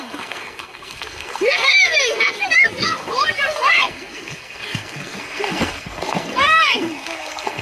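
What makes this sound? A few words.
splashing water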